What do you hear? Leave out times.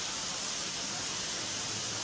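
Steady rushing noise at an even level.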